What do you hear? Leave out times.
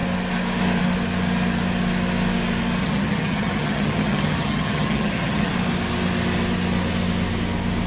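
Rail-grinding train passing with its grinding stones working the rails: a steady deep hum under a continuous harsh grinding hiss.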